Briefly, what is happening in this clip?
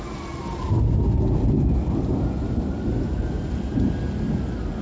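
Thunder rumbling steadily over gentle rain.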